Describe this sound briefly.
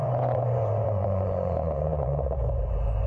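2016 Ford Focus RS turbocharged 2.3-litre four-cylinder, heard through an Extreme Turbo Systems titanium cat-back exhaust, free-revving with sharp pops and crackles as the revs drop. It settles to a steady idle with a thin whistle slowly falling in pitch.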